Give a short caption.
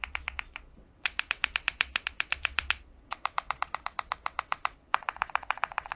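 Typing on a Monsgeek M3 TKL mechanical keyboard with Akko Crystal Silver switches, lubed with 205g0 and tape-modded, which gives a full sound.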